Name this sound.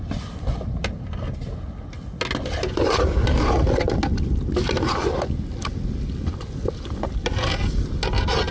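scraping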